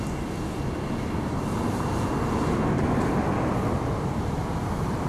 A Car Wash, Sacramento, CA, USA - Washing Cars During a Four Year Drought
Recorded on sidewalk outside of carwash. Used a handheld Sony ICD-UX533. This car was has self-washing stalls and the automatic kind. The primary sound heard is the dryer jets in the automatic automatic washing.
12 August 2015, ~14:00